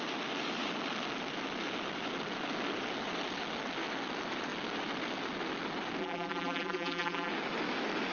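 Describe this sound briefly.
GE J79 turbojet engine running, a loud steady roar of jet exhaust.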